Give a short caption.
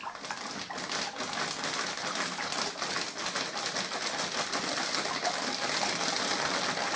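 A stick stirring water in a plastic bucket while wallpaper paste flakes are poured in, the water swishing around.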